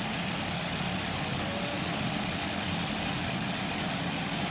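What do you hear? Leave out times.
Modified pulling tractor's engines idling at low revs: a steady, unbroken drone with no revving.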